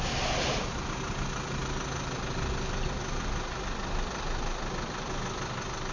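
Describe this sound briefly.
Tow vehicle's engine running at low speed, pulling the boat trailer out of the garage.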